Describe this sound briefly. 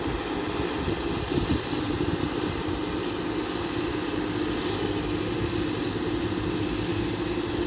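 New Holland TC5050 combine harvester running steadily, a constant engine and machinery drone.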